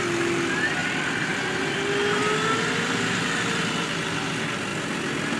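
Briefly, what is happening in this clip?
New Holland T7.270 tractor's six-cylinder diesel engine running under load while pulling a mounted reversible plough, its note rising and falling several times.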